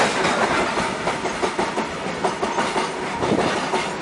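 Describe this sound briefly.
Long freight train of covered wagons rolling past close by, just behind twin WAG-5 electric locomotives. A steady, loud rumble with a rapid clickety-clack of wheels over rail joints.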